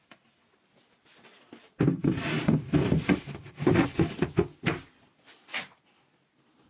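Knocks and scrapes of a white IKEA PAX wardrobe panel being gripped and shifted. They start about one and a half seconds in and last about three seconds, followed by a couple of softer knocks.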